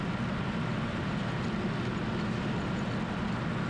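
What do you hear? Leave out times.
UTB Universal 650 tractor's diesel engine running steadily under load, driving a PTO-driven Zmaj 223 corn picker as it picks standing corn.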